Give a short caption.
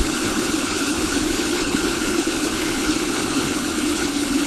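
A small 3D-printed Pelton-wheel hydro generator, a NEMA17 stepper motor used as a generator, spinning in the jet from a garden hose. It makes a steady hum over the hiss of spraying water while it is under load charging a phone.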